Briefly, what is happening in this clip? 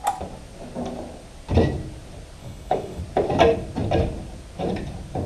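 A plastic AV wall plate with its Category 6 cables being handled and pressed into its opening in the wall: a series of small, irregular plastic clicks and knocks.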